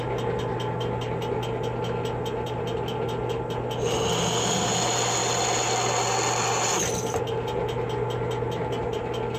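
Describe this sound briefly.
Drill press motor running steadily while a 3/16-inch bit drills out holes in an aluminium hub-motor end cover to enlarge them for cooling.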